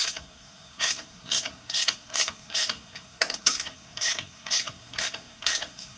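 Socket ratchet wrench clicking in short strokes, about two a second, as bolts are given a few turns to tighten them.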